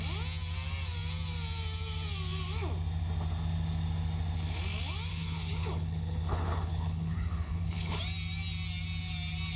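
Air-powered die grinder running against a wheel hub's bearing-race bore, deburring punch nicks so the new race can seat fully. It runs in three spells with a high hiss, its whine sagging and rising in pitch as it bites, over a steady low hum, and cuts off abruptly near the end.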